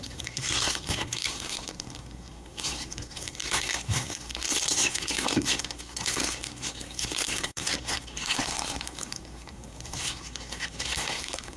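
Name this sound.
slime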